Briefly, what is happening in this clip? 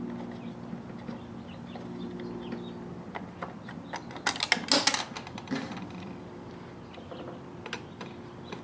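Hand screwdriver clicking and scraping on the small screws and metal case of a Tesla drive unit's inverter as the control board is unscrewed.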